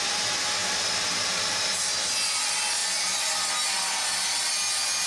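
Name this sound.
panel saw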